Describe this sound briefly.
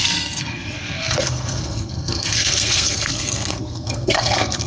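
Water poured from a plastic jug onto the soil around garden plants, splashing and trickling in about four separate pours.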